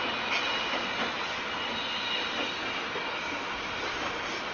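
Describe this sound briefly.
Freight train of pocket wagons loaded with semitrailers rolling past at speed.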